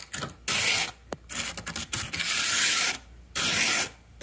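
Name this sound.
frost scraping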